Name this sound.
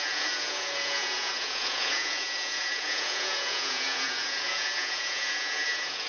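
grinder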